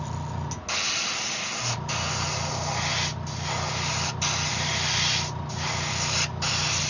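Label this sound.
airbrush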